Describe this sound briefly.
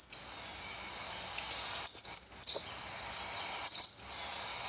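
A caged white-eye (pleci dabu) singing non-stop.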